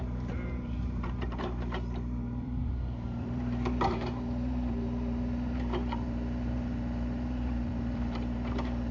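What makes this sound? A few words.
excavator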